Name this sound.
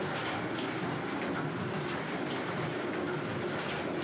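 printing press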